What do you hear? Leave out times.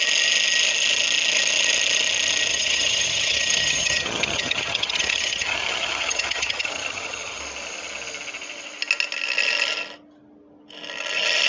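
Bench grinder running while the steel knife of an overlock machine is pressed against the wheel, grinding the worn edge back.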